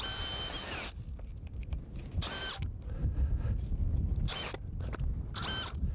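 Cordless drill spinning an auger bit into dry soil in about four short bursts, the motor whining up to speed and winding back down each time, with a low rumble in between.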